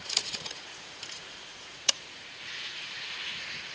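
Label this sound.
pony hooves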